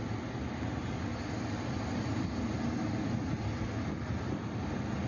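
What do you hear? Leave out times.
Steady drone of a car driving at speed, heard from inside the cabin: road and tyre noise with the engine hum underneath, its pitch drifting up and down a little now and then.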